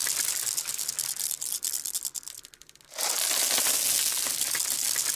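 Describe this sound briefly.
Dense rattling clatter of many small hard clicks in two runs.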